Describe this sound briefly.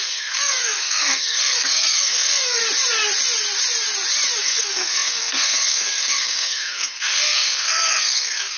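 Angle grinder beveling the edge of a cast aluminum pump housing.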